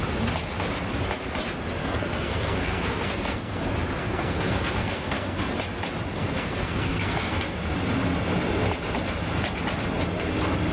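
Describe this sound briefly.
Container freight train's flat wagons rolling past: a steady heavy rumble of wheels on rail, with clickety-clack as the wheels cross the rail joints.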